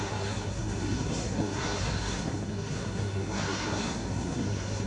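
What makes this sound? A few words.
breathing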